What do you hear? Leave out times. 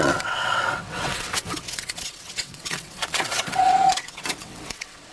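Keys jangling and clicking at the ignition of a 2004 Chevrolet Trailblazer.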